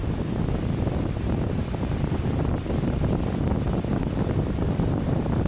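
Wind buffeting the microphone: a loud, gusting low rumble.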